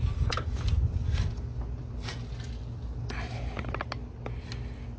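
Scattered light clicks and scrapes of hands and tools working the slackened drive belt on a 1991 Mitsubishi Montero's alternator pulley, with a quick cluster of clicks about four seconds in. A low rumble sits under the first second and a half.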